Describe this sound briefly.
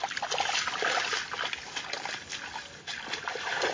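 Bare feet splashing and squelching through shallow muddy water, a run of irregular wet splashes and trickles.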